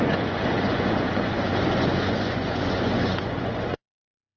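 Boat under way at sea: a steady engine hum under wind and rushing water, cutting off suddenly about four seconds in.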